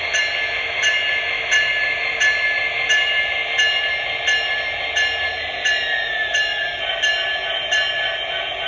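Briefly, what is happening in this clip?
MTH model of a CSX SD70ACE diesel, its sound decoder playing diesel locomotive sounds through the model's small speaker.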